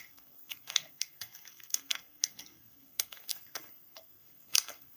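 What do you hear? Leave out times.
Snap-off utility knife blade cutting into a bar of Palmolive olive soap, carving off small pieces.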